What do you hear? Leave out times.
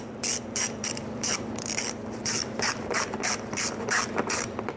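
Hand ratchet clicking in runs of strokes as it drives screws into the splash shield's retaining clips.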